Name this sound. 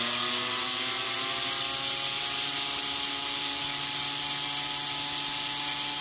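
flex shaft tool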